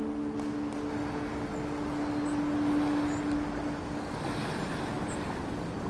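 A sustained ringing tone, one steady pitch with overtones, fades out a little after halfway, over a steady rush of wind and water.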